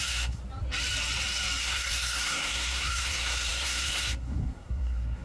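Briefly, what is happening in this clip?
Hand-twisted salt grinder grinding over a bowl of chicken in two bouts with a short pause between them.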